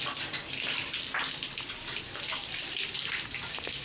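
Water from a hand pump pouring and splashing onto a person bent beneath the spout, a steady rush with irregular splashes.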